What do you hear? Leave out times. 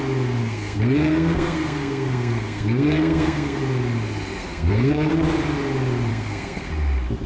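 Mercedes-AMG C43's twin-turbo V6 free-revved through an Armytrix cat-back valved exhaust.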